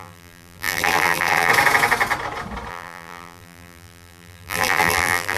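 A bedroom door rattling fast in its frame in two bursts, about a second in and again near the end, as something at the foot of the door paws and pushes at it.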